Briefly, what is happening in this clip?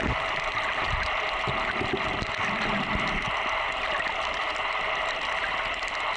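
Underwater ambience on a coral reef picked up by a submerged camera: a steady hiss and hum, strongest in a middle band, scattered with many small crackling clicks.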